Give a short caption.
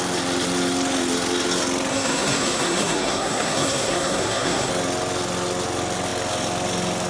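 Brute walk-behind lawnmower's small single-cylinder engine running steadily while cutting tall grass.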